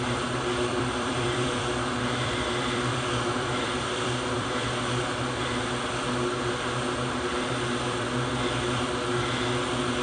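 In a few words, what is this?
hot air station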